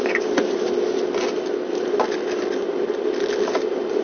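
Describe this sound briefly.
A utensil stirring thick, clear lip gloss base in a plastic cup: irregular small clicks and scrapes.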